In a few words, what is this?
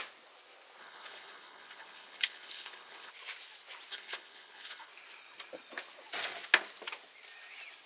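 hammering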